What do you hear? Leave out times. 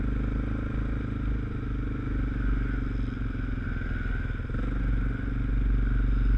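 ATV engine running under way, heard from the rider's own machine, which is fitted with an aftermarket performance exhaust tip that adds bass.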